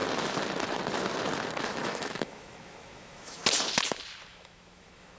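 A ground firework going off with a dense, crackling spray for about three seconds, cutting off suddenly, then three sharp firecracker bangs in quick succession about three and a half seconds in.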